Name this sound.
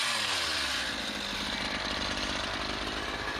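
hedge trimmer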